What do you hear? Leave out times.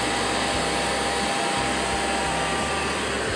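A pressure-swing-adsorption oxygen plant with Elgi compressors running: a steady machine hum and whine over a hiss.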